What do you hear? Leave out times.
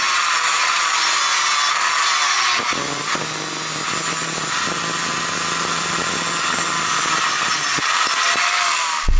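Abrasive chop saw's cut-off wheel grinding through thin-walled steel rectangular tube: a steady, harsh hiss over a wavering motor whine.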